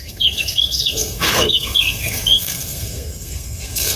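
Woodland songbird singing a string of short, chirping notes. A brief loud burst of noise cuts in about one and a half seconds in.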